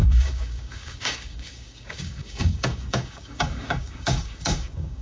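A whiteboard on a wall being wiped with a tissue: a run of irregular taps and knocks from the hand and board, with a heavier thump near the start. The tapping stops about four and a half seconds in.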